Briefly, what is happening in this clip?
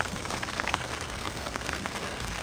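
Steady rain, a dense patter of many small drops.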